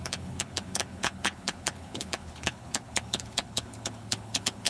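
Playing cards flicked off the edge of a deck one after another, a sharp click each, about four a second, over a low steady hum.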